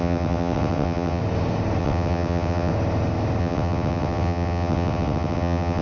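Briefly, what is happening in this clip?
Steady drone of a Mooney's single piston engine and propeller in flight, heard from inside the cabin, holding one even pitch throughout.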